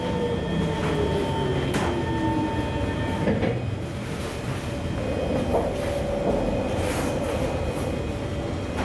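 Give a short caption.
Interior of a Kawasaki C151 metro train running.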